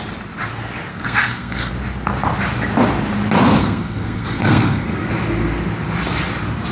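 Bare feet shuffling on foam puzzle mats, then two sharp thuds about a second apart, the first the louder, as a body is thrown face-down onto the mat and pinned.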